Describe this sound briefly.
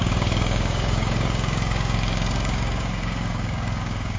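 Small engine of a 7.5-inch gauge ride-on diesel-style locomotive running steadily as it passes along the track.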